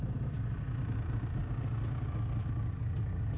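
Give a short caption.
Freshly rebuilt Yamaha GP1300R's three-cylinder two-stroke engine running steadily.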